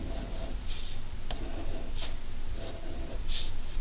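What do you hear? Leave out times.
A marker drawing on paper in a series of short, irregular strokes as small rock shapes are outlined.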